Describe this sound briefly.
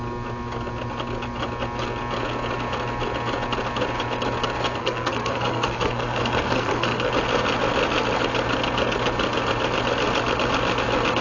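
Homemade three-phase induction motor with a coffee-can rotor starting up under power: a steady electrical hum from the coils.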